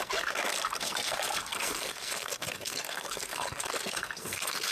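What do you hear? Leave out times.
Water sloshing, splashing and trickling in a stainless steel basin as hands rub and turn heads of cabbage, with water running off the heads as they are lifted out.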